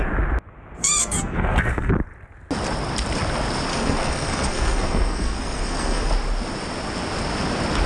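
Whitewater rushing over and around a surfboard, heard close up from a camera on the board, with wind buffeting the microphone. The rush cuts out briefly twice, and a short high-pitched wavering sound comes just before a second in.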